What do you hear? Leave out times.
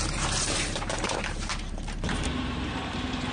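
Car engine running as a tyre rolls over plastic tubs of water beads.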